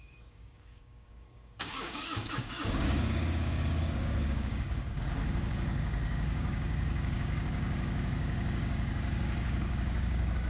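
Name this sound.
motorcycle engine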